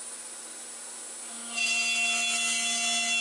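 Electric spindle of a CNC wood lathe running at a steady pitch with its bit at a turned wooden leg: a steady whine with a buzz, faint at first, then suddenly much louder about one and a half seconds in.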